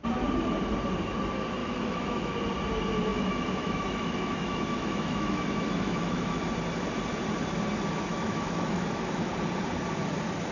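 Kochi Metro train pulling into the platform: a steady rumble and rush of the cars running past close by, with a motor whine that falls slowly in pitch as the train slows. The sound starts abruptly just after the beginning, and a thin high tone slides upward near the end.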